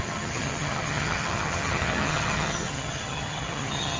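Road traffic noise under a steady low rumble, with a vehicle passing by: its rushing sound swells and then drops away about three seconds in.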